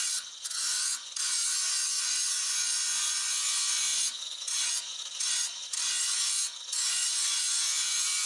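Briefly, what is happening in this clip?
MtiolHig 20V brushless cordless angle grinder, its abrasive disc grinding a steel air-hammer chisel.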